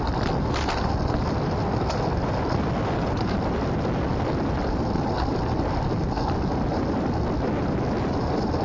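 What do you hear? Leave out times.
Riding noise picked up by a handlebar-mounted bicycle camera.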